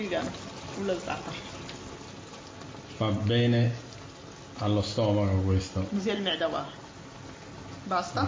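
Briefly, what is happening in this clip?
Cherry tomatoes sizzling in oil in a frying pan, with a voice talking on and off over it.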